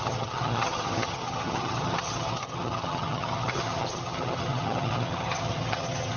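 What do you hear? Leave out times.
Motorized micro-scale Hot Wheels track set running: a steady electric whir with small plastic cars rattling along the track, at an even level throughout.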